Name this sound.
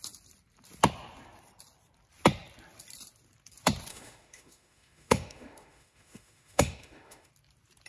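axe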